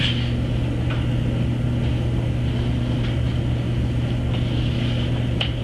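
Steady low room hum with a few faint, short clicks.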